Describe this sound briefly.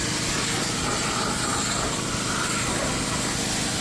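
CNC plasma torch on a ShopSabre Sidekick table cutting steel plate: a loud, steady rushing hiss of the cutting arc.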